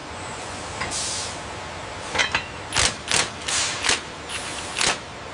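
Steady factory machinery noise, with a brief high hiss and then a quick, uneven series of about eight sharp knocks or clicks through the middle.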